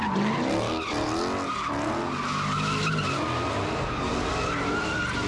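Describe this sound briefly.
Car doing donuts, a red Chevrolet Camaro: its tyres squeal without a break while the engine is held at high revs, the engine pitch rising and falling as the car circles.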